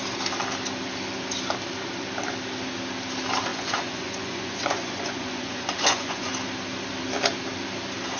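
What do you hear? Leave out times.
Fried mathris dropped one at a time into hot sugar syrup in a kadhai, giving scattered light taps and clinks against the pan. A steady low hum runs underneath.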